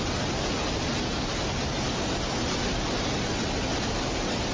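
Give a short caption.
Muddy floodwater and debris flow rushing past in a steady, loud, rumbling noise that is heaviest in the low end.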